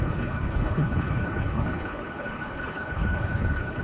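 Boeing C-17 Globemaster III's four Pratt & Whitney F117 turbofans running at low power while it lines up for take-off: a steady high whine over a low rumble that swells and fades.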